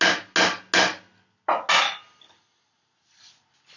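Wooden mallet striking a chisel as it chops out a mortise in wood: six sharp blows in about two seconds, the last two after a short pause.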